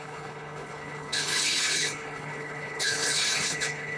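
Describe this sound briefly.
Green Garnet Tools woodworking planer machine cutting bamboo: the motor runs steadily while loud rasping cutting noise comes and goes as bamboo is pushed across the blade, with several short lulls between passes where only the motor hum is left.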